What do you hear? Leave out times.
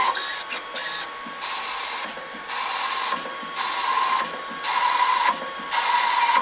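CNC lathe cutting a thread on a metal shaft in repeated passes: a steady whine.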